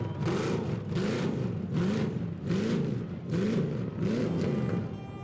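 Burnout car's engine revved hard over and over, its pitch climbing and dropping about once every two-thirds of a second, each rev with a loud blast of exhaust.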